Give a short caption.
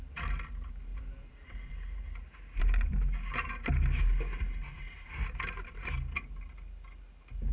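Irregular knocks and clunks of hands and feet on a junk car's sheet-metal hood and roll bar as a person climbs out onto it, over a low rumble on the microphone.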